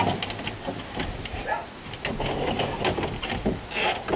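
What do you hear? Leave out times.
Wooden louvered closet doors clicking and rattling as they are handled.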